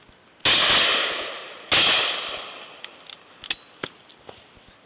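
Two shotgun shots about a second and a quarter apart, fired at game birds overhead, each echoing and dying away over about a second. A few light clicks follow.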